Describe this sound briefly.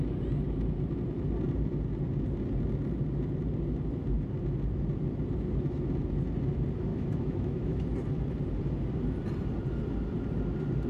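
Steady cabin noise of a jet airliner in flight, heard at a window seat: a constant low rumble of engines and rushing air that does not change.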